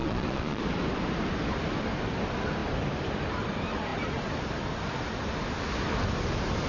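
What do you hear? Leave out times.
Ocean surf washing in steadily and swelling in loudness, with gusts of wind buffeting the microphone.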